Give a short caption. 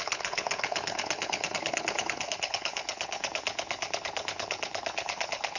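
Homemade solenoid engine running: the coil pulls a syringe plunger back and forth to turn an aluminium pulley flywheel, giving a rapid, even clatter.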